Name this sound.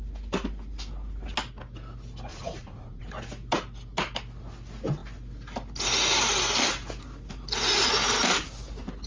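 power driver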